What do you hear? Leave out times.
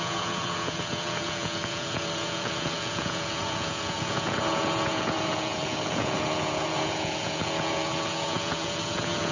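Motorcycle engine running steadily while riding, over a constant rush of road noise.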